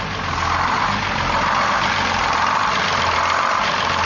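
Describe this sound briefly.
Detroit Diesel 6-71 two-stroke diesel running steadily while it warms up after starting.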